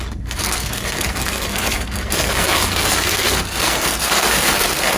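Clear plastic bag crinkling irregularly as a small device is unwrapped from it by hand.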